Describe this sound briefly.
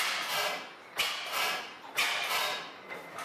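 10 HP Schleicher Schumm slide-valve gas engine running at speed on illuminating gas, a hydrogen-and-propane mix, its firing strokes coming as sharp, regular beats, some louder than others.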